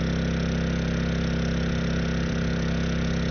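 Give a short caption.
Honda EU2200i inverter generator, converted to run on propane, running steadily under a heavy load of about 1,700 watts. Its single-cylinder four-stroke engine holds an even, constant drone.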